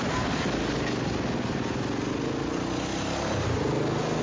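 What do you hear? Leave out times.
Passenger coaches of a steam-hauled train rolling past at speed, steel wheels clattering over the rail joints.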